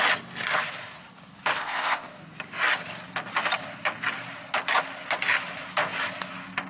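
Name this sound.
hockey stick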